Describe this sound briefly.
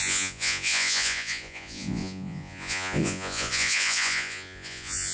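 Aerosol spray paint can hissing in many short bursts with brief pauses between them, as a coat of paint is sprayed onto a car wing panel.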